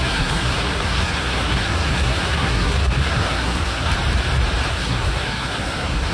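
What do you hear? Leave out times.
Steady rain falling in a thunderstorm, with a low rumble of distant thunder underneath.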